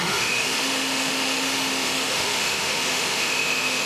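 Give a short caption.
Countertop blender motor puréeing a cilantro pesto.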